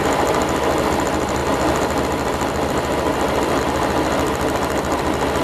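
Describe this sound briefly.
Milling machine face-milling a steel block, the cutter running steadily through a heavy cut of about 4 mm at 800 rpm.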